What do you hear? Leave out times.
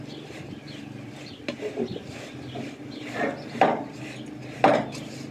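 Wooden spoon stirring and scraping flour in an aluminium pot, with irregular scrapes and knocks against the pot's side.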